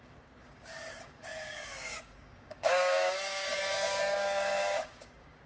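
Handheld battery-powered strapping tool tensioning a plastic strap around a bale: two short motor whines that drop in pitch as the strap tightens, then a loud steady buzz of about two seconds as the tool friction-welds the strap ends, cutting off sharply.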